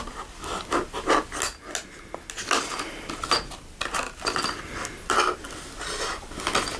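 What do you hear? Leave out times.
Folding knife blade sawing and scraping through a clear plastic blister pack, with the plastic crackling and clicking irregularly as it is cut and flexed.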